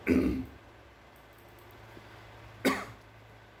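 A man clears his throat, a loud half-second rasp near the start, then gives a second, much shorter throat-clear or cough about three seconds in.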